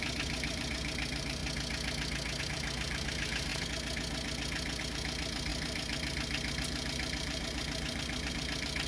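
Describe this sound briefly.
Tata Ace Gold mini-truck engine being started remotely: the starter cranks briefly.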